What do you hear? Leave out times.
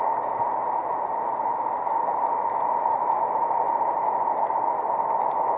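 Underwater ambience heard through a camera's waterproof housing: a steady, muffled hiss with a faint steady tone under it and a few tiny scattered clicks.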